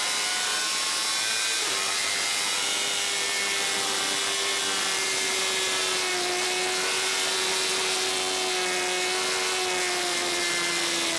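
Fury racing car's engine at high, steady revs, heard onboard from the open cockpit with wind noise over it. Near the end the revs drop steeply as the car slows.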